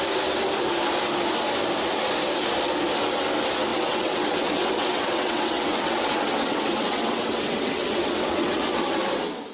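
NASCAR Xfinity Series stock cars racing past at full speed: a loud, continuous V8 roar from the pack, with several engine notes falling in pitch as cars go by.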